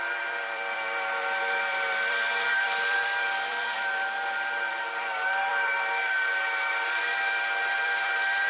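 Zero-turn lawn mower with a grass bagger running under load while cutting tall wet grass, a steady high whine over its engine. It grows a little louder as it comes near.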